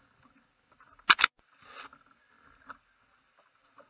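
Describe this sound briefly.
Gear being handled aboard a plastic sit-on-top kayak: scattered small knocks and rustles.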